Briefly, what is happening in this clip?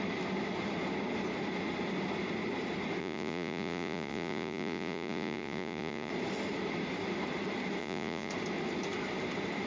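Steady cabin noise of a Boeing 737-800 taxiing with its CFM56 engines at idle.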